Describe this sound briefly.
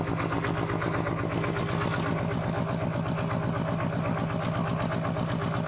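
Single-cylinder diesel engine of a two-wheel walking tractor running steadily, with an even beat.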